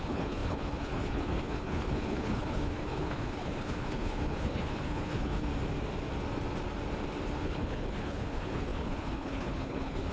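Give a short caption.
KTM RC390's single-cylinder engine accelerating through the gears.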